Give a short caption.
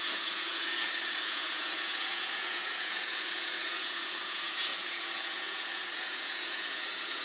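iRobot Roomba robot vacuum running with a steady mechanical hum from its motors.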